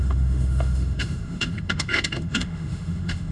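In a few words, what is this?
wrench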